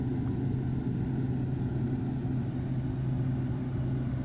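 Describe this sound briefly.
Steady low electric motor hum, such as a room fan, unchanging throughout.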